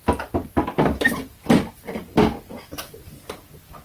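Plastic knocks and clicks as the water tank of a Bosch Tassimo Vivy 2 coffee machine is fitted back onto the machine, with two louder clunks about halfway through.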